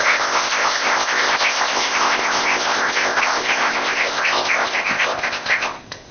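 Audience applauding, a dense round of clapping that starts abruptly and thins out into a few scattered claps about five and a half seconds in.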